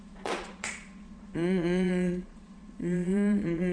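Two sharp snaps less than half a second apart, then a man humming two long held notes.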